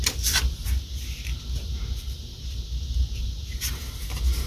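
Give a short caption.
Cardstock being slid, set down and lifted on a cutting mat.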